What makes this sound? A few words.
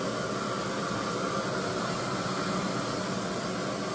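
hair dryer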